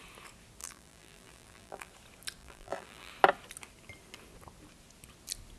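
Close-miked mouth sounds of eating a soft curd mousse from a spoon: lip smacks and wet clicks with short breathy patches, the loudest click about three seconds in.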